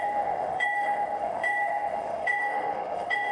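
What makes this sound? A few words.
model train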